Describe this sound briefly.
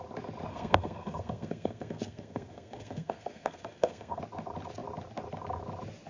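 Hands rolling a coil of air-drying clay back and forth on a board: a rapid rubbing and patting.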